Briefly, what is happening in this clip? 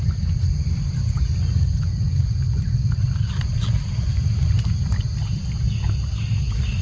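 Tropical forest ambience.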